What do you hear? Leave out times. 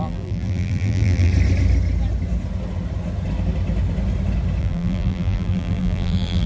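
Classic car engines running at low speed as cars roll out of a lot.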